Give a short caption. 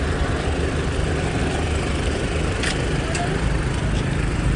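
Street traffic.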